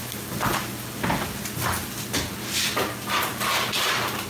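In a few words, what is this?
clicks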